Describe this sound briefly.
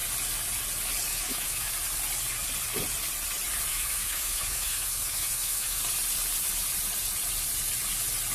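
Lamb chops and vegetables sizzling steadily in a ceramic pan over high flame, their leftover cooking liquid drying off.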